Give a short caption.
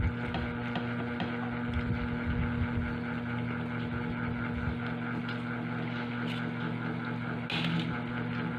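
Cutlery clinking sharply on plates during a meal, a few scattered clicks, over a steady mechanical droning hum.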